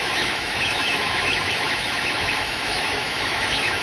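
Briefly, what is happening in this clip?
Creality Ender 3 3D printer running a print: its stepper motors whine in short tones that shift in pitch as the print head and bed move, over a steady hiss from its cooling fans.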